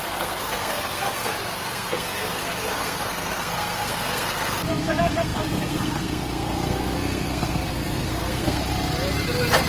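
Busy street ambience: vehicle engines running and faint crowd chatter. From about halfway a heavier low engine rumble takes over.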